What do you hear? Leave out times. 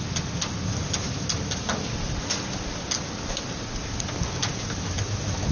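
Scattered raindrops ticking irregularly on a hard surface close to the microphone, over a steady low rumble.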